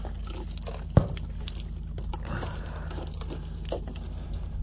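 Shot-through plastic water jugs being handled, with water splashing and dripping out and light plastic clicks and knocks, one sharp knock about a second in.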